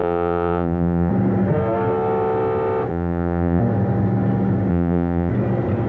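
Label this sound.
diving alarm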